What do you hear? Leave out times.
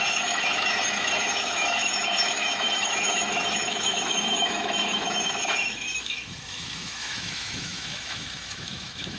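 Truck-mounted down-the-hole air-hammer borewell rig drilling, its compressed air blasting rock dust and wet cuttings up out of the bore, a loud steady machine noise with a constant high whine.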